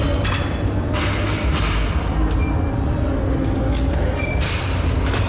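Short metallic clinks and pings of a cable-machine bar attachment being handled and clipped onto the cable, with some rattling and knocks, over a steady low rumble of gym ambience.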